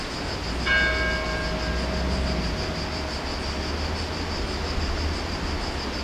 Soundscapes > Urban
250710 20h30 Esperaza Bell Quai Jean Jaurès
Subject : Recording the church bells from Quai Jean Jeaurès. The bells ring one time at the half hour. Sennheiser MKE600 with stock windcover P48, no filter. Weather : Clear sky, little wind. Processing : Trimmed in Audacity.